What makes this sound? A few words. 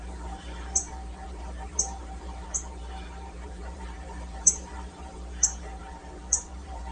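clicking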